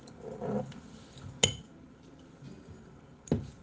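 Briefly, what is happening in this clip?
Dishes and cutlery knocking together a few times.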